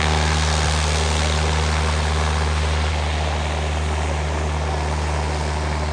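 Small single-engine propeller plane's engine running steadily on the ground before take-off: an even, low engine drone with a hiss over it, easing off slightly near the end.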